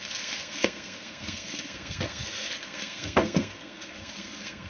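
Clear plastic wrapping rustling and crinkling as a computer cabinet is pulled out of its bag and turned over, with a few handling knocks on the case; the loudest knocks come about three and a half seconds in.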